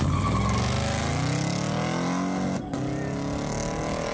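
A Chevrolet El Camino launching off the drag-strip line at full throttle, racing a second car in the other lane. The engine note climbs steadily, breaks briefly at a gear shift about three seconds in, then climbs again.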